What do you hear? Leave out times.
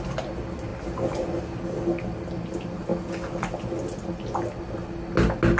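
A wooden spoon stirs thick stew in a stainless steel pot with soft scrapes and small clicks.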